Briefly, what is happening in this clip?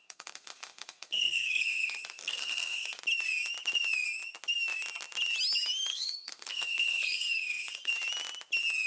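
Crilly's Dazzling Darts firework shooting a rapid stream of whistling darts: many short, wavering whistles overlap one after another, mixed with sharp pops.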